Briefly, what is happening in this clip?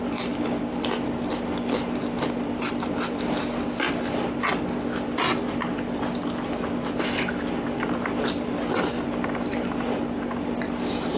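Close-up eating sounds of a person eating spicy instant noodles: chewing and slurping with a dozen or so short, sharp crunchy bites scattered through, over a steady low hum.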